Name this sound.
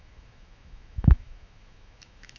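thump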